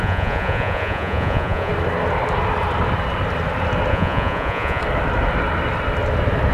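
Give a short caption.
An ATR 72-600's two Pratt & Whitney PW127 turboprop engines and propellers run steadily as the airliner taxis.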